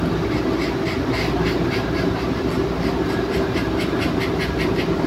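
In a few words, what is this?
paintbrush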